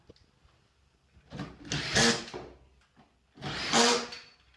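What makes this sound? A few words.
drill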